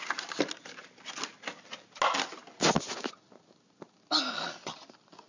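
Plastic and cardboard toy packaging being handled and pulled open: irregular crackles, rustles and clicks, with a couple of sharp loud bursts about halfway through and a short noisy rustle near the end.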